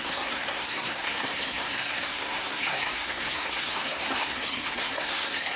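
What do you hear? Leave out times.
A small waterfall, thin streams of water trickling and splashing onto rock into a shallow pool, with a steady, even splashing sound.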